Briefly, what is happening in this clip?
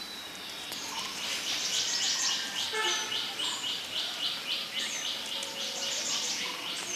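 Birds calling.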